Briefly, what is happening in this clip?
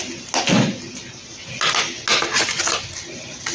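A spoon scraping blended, soaked bulgur wheat out of a plastic blender jar into an enamel bowl: about ten short, irregular clicks and scrapes of the spoon against the jar and bowl.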